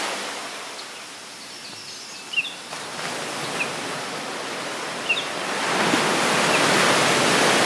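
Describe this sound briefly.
Ocean surf breaking and washing ashore.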